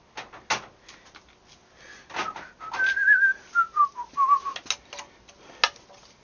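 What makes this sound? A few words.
whistling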